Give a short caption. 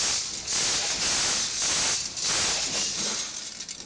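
Popcorn packing machine with a multihead weigher running.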